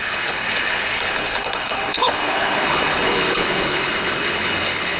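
Scattered light clicks and taps of a screwdriver against the plastic door panel and wiring connectors, with one sharper click about two seconds in, over a steady faint background rumble.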